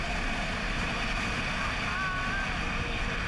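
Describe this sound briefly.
Jet ski engines running at speed over the water, with a loud rush of spray and wind.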